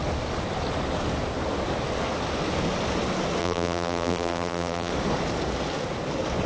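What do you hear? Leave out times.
Surf and wind noise on the microphone.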